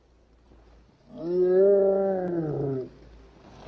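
A man's drawn-out moan, about two seconds long, rising and then falling in pitch, starting a little over a second in.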